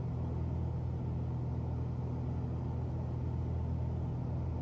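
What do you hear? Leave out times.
Cessna 182's piston engine and propeller running steadily at a constant note, heard inside the cabin, with airflow noise over the airframe, as the aircraft descends toward landing.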